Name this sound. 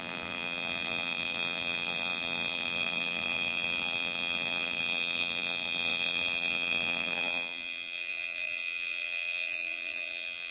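grinding wheel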